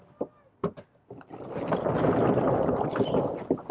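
Electric golf cart rolling forward over wood-chip mulch: a couple of clicks near the start, then from about a second and a half in a loud, grainy crunching rush of the tyres on the chips for about two seconds.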